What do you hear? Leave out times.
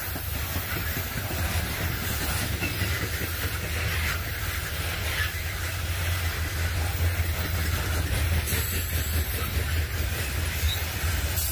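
Freight train rolling past at a steady pace: a continuous low rumble of wheels on rail with a hiss over it.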